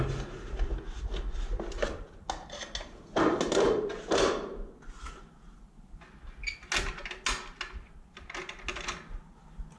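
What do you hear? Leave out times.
Scattered clicks, knocks and rustles of hands working on a ceiling light fitting, taking off its cover and old 2D lamp, and rummaging in a tool bag.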